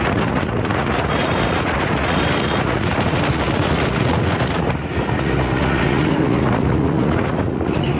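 Wind rushing over the microphone with road and engine noise while riding a motorcycle. It passes close alongside a container lorry, whose rumble swells about five and a half to six and a half seconds in.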